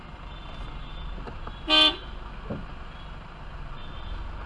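A single short car-horn toot about one and a half seconds in, loud over a steady background hum.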